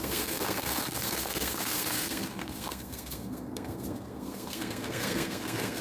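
Granulated sugar poured from a bag into a metal bowl: a steady hiss of pouring granules for about two seconds, then fainter scattered ticks.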